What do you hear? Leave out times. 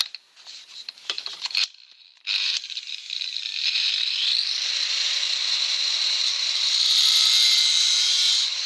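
A few metal clinks and knocks as steel rod is handled.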